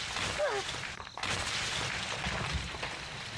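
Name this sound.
water pump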